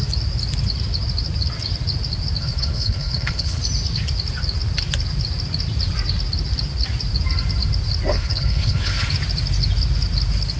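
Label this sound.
insects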